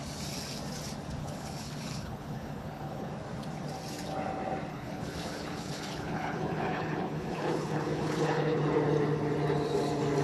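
An engine or motor running steadily with a pitched drone that grows louder over the second half, while a squeegee pushes sheets of water off a soaked rug onto concrete.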